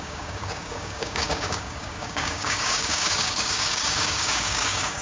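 Thin plastic bag crinkling and rustling as a Siberian chipmunk scrambles over it. The sound is faint and becomes steady about two seconds in.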